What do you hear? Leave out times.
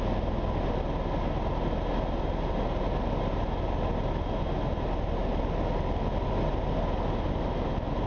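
Helicopter in flight heard from inside the cabin: a steady, low drone of engine and rotor that does not change.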